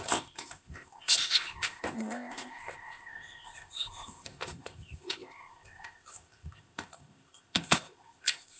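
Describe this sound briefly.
Close-miked chewing of crispy fried baby crabs with rice: irregular crunches and wet mouth clicks.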